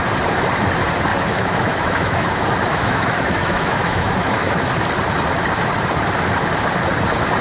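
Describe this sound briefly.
Small creek waterfall pouring into a rock pool: a steady rush of falling water.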